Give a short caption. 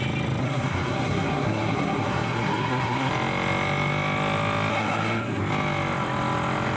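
Kawasaki HD3 motorcycle of a sidecar tricycle under way, heard from the sidecar: the engine rises in pitch as it pulls up through the gears.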